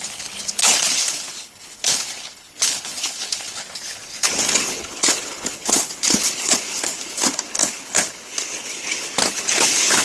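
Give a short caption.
Machete strokes cutting the leaflets off palm fronds for thatch: repeated sharp, irregular chops mixed with the rustle and crackle of the stiff leaves.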